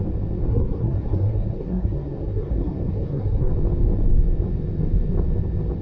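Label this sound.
rocket engine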